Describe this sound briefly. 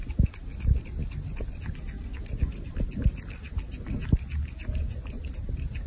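A cat licking and smacking creamy food off a metal spoon, a quick run of small wet clicks.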